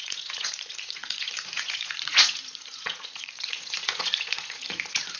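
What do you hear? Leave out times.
Oil sizzling and crackling around scored boiled eggs shallow-frying in a pan, with scattered pops and clicks of metal tongs as the eggs are turned.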